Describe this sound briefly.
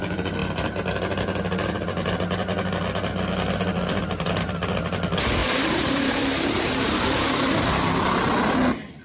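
Nitro-burning Top Fuel drag bike engine running steadily on the starting line.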